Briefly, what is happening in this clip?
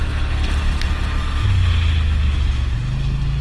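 Polaris 850 XP ATV's parallel-twin engine running steadily while riding.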